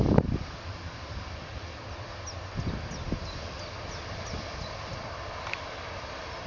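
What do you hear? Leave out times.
Airbus A220's Pratt & Whitney PW1500G geared turbofans running at low power as the jet taxis, a steady hum.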